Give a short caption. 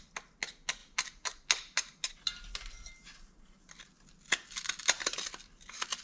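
Flat-head screwdriver scraping and picking crusted crud out of a diesel heater's metal burn chamber.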